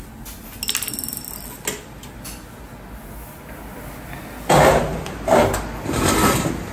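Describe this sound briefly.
Handling noises: scattered light clicks and knocks.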